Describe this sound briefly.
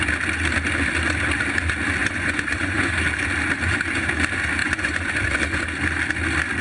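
Engines of small winged racing karts running steadily at speed, heard from a camera riding on one of the karts among the pack, a continuous drone with no let-up.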